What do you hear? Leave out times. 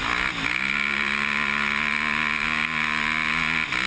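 Can-Am ATV engine running hard under load.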